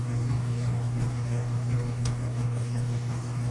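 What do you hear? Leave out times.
Washing machine running: a loud, steady low hum with a few fainter, higher steady tones above it, even and unbroken.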